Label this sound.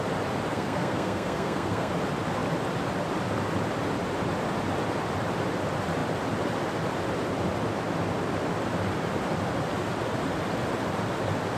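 stream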